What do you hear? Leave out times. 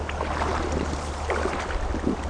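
River water lapping and splashing against a small drifting boat, in short irregular splashes, over a steady low wind rumble on the microphone.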